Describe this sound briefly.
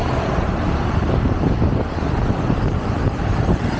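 City road traffic: cars and a minibus driving past, a steady rumble of engines and tyres.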